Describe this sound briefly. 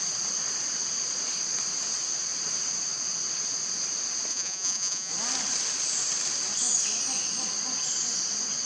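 Steady, high-pitched insect chorus droning without a break.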